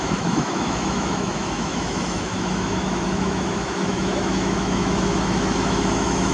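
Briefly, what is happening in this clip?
Diesel engines of parked railway track-maintenance machines idling steadily.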